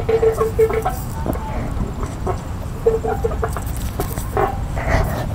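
A hen clucking in short runs of quick, low clucks, three times over, with footsteps crunching on dry leaf litter.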